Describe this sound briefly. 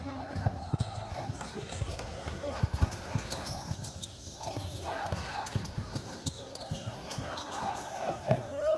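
Basketball bouncing on a hardwood gym floor, with players' footsteps and indistinct voices and shouts throughout.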